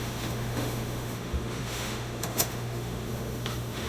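A steady low machine hum, with a dull thump about one and a half seconds in and one sharp click about two and a half seconds in as fish are handled on the wire rack of a charcoal grill.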